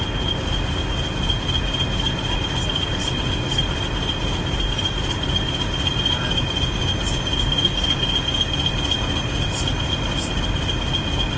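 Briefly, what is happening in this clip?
Diesel train running steadily: a continuous low engine rumble with a steady high-pitched whine over it and a few faint clicks.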